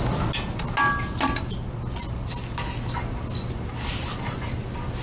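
Three sharp metallic clinks about half a second apart, the middle one ringing briefly, then a few faint small taps and handling noise.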